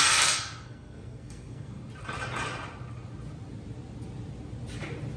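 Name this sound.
power drill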